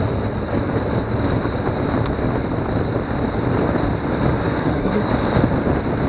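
Wind rushing over the microphone and the hull slapping and spraying through choppy water as a small runabout cruises at speed, its Johnson 90 hp outboard running steadily underneath.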